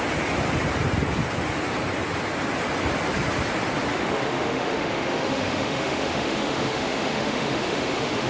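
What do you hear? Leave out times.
Rushing floodwater: a loud, steady roar of fast-flowing water with no break.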